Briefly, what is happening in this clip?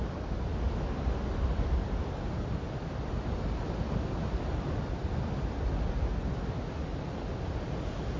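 Rough sea surf breaking and washing ashore in a steady rush, with gusty wind buffeting the microphone.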